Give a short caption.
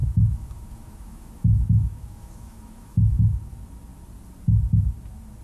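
Slow, steady heartbeat.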